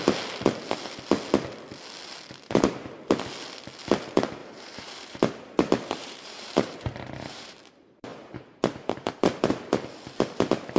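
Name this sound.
fireworks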